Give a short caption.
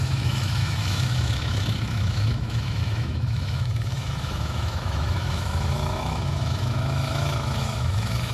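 Demolition derby cars' and trucks' engines running and revving together, a loud steady drone whose pitch rises and falls.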